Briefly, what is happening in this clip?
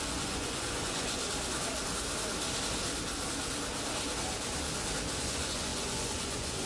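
Narrow-gauge steam train running, heard from an open passenger car: a steady rumble and rattle of the cars on the rails with the locomotive working ahead.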